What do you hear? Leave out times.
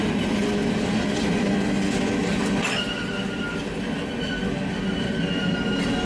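Freight train cars rolling past: steel wheels rumbling steadily on the rails, with sharp clacks at rail joints and thin wheel squeals now and then.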